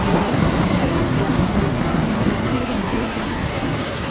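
Ocean surf washing onto a shore: a steady rush of waves, slowly getting quieter.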